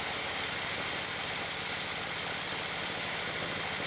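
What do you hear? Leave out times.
Sawmill band saw running and ripping lengthwise through a trembesi (rain tree) log: a loud, steady mix of machine drone and blade-cutting noise.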